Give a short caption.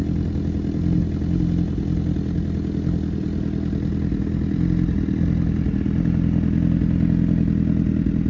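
A 2009 Honda CBR1000RR Fireblade's inline-four engine idling steadily through an aftermarket Arrow race silencer.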